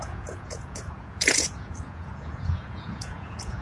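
A person drinking from an aluminium can: faint sips and swallows with small wet mouth clicks, and one brief louder noisy burst about one and a half seconds in.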